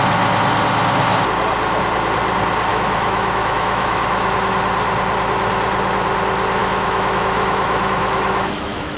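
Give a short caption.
Truck-mounted crane's engine running steadily as it lifts a heavy bronze equestrian statue.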